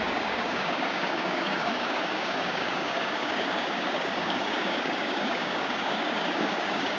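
Shallow stream running over and between stones, a steady rush of water.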